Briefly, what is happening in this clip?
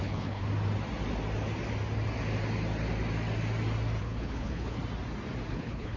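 City street traffic noise: a steady wash of passing vehicles.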